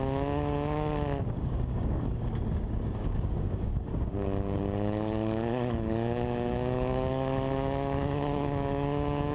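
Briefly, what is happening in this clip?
Small engine of an off-road buggy under way on a gravel road, its note rising and falling as the throttle is opened and eased off again several times.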